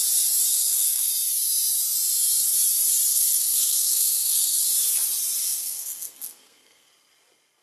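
A steady, loud high-pitched hiss that fades out over the last two seconds.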